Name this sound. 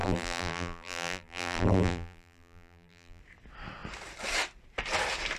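bicycle wheel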